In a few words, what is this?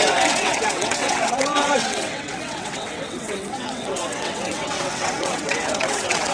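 people talking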